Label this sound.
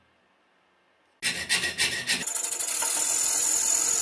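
rotary tool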